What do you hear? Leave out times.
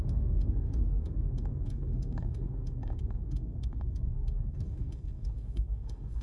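Car engine and tyre rumble heard from inside the cabin while driving.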